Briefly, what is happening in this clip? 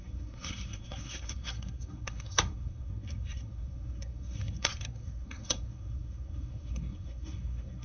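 Foil trading cards being handled and shuffled through by hand: soft sliding and rustling of card stock, with a few sharp snaps of card edges.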